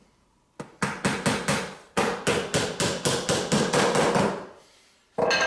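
Hammer tapping small nails into the lid of a fibreboard box, quick light strikes at about five a second with one short break. One louder knock with a brief ring follows near the end.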